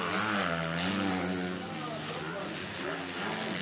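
Motocross bike engines revving hard, their pitch rising and falling with throttle and gear changes as racers approach over the jumps.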